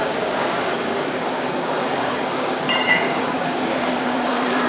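A wood lathe turning a large bowl blank while a gouge cuts it, a steady rough hiss of shavings peeling off the spinning wood over the lathe's hum. A brief high squeak sounds a little past halfway.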